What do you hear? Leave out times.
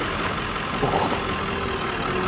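Truck engine idling steadily, heard from inside the cab.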